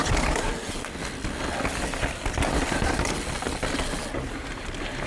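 Canyon Spectral 29 CF 9 mountain bike riding fast down a dirt singletrack: a steady rush of tyres rolling over dirt, with irregular knocks and clicks as the bike goes over bumps.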